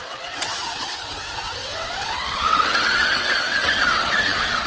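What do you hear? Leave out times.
Electric drive motors and gearboxes of a homemade four-wheel-drive Dune Racer ride-on whining.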